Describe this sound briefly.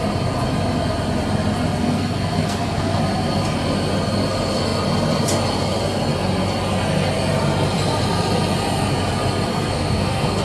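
Steady mechanical drone with a low hum, under a few faint clicks.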